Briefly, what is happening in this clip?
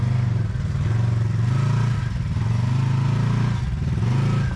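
Side-by-side UTV engine running under changing throttle while driving over rough ground, its pitch rising and falling, with occasional knocks and rattles from the machine.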